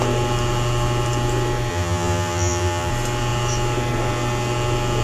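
Steady low electrical hum, like mains hum, with nothing else of note.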